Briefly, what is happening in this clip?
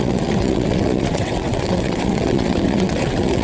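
Steady low rumble of outdoor background noise beside a railway line, swelling a little now and then.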